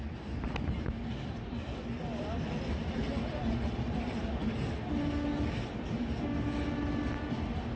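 Train rolling slowly into the station with a steady low rumble and two sharp clacks of wheels over rail joints about a second in; a faint held tone sounds in two stretches in the second half, with voices of bystanders.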